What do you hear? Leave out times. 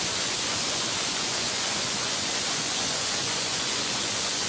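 Top Fuel dragster's supercharged nitromethane-burning Hemi V8 running during its pit warm-up, heard as a loud, unchanging, hiss-like wash of noise with no rise or fall.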